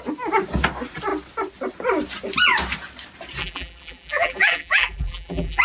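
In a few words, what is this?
puppy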